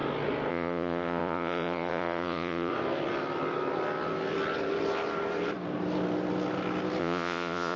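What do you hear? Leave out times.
Supercharged drag boat engines running hard on the water, a steady high-revving drone whose pitch slides up and down as the boats run and pass.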